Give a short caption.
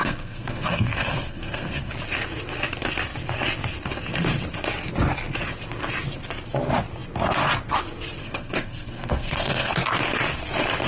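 Fingers crumbling and sifting damp gym chalk and cornstarch powder: soft, irregular crunching and crackling as small crispy chunks break and the powder rubs and falls through the fingers.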